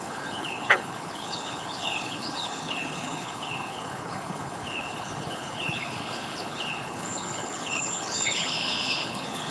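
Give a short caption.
Birds calling and singing around a woodland pond: scattered short, high chirps and phrases over a faint steady background hiss.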